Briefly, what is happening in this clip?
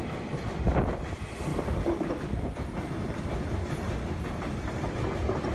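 A Japanese level-crossing warning bell rings steadily as a Sotetsu Line commuter train approaches.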